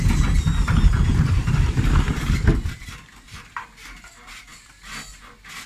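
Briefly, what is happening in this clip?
Hotpoint Ariston front-loading washing machine with its tachometer removed and only one shock absorber, spinning an unbalanced load uncontrolled.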